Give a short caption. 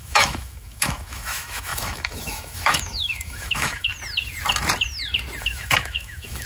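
Garden rake tines scraping and scratching through loose compost.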